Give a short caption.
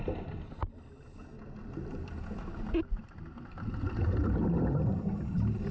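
Scuba diver breathing underwater on an open-circuit regulator: exhaled bubbles rumble in bursts, with a quieter stretch between them.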